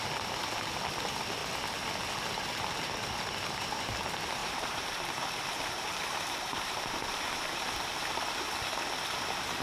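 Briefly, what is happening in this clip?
Steady rain falling on leaves and soil, an even hiss.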